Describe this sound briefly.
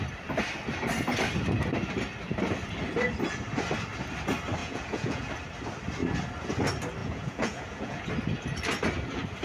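Moving passenger train heard from the open door of a coach: a steady running rumble with irregular wheel knocks and clicks, clickety-clack over the track.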